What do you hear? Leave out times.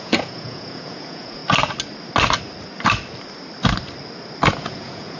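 A steady, high insect drone runs throughout.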